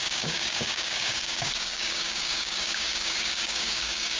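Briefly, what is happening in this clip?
Crappie fillets sizzling in a hot skillet while a spatula stirs and breaks them up, with scattered scrapes and taps of the spatula against the pan over a steady hiss.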